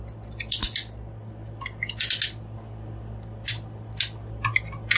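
Plastic parts and joints of a Mastermind Creations Proditor Nimbus transforming robot figure clicking as it is handled and posed. The sharp clicks come in small clusters: a few just before a second in, a quick run about two seconds in, then single clicks later.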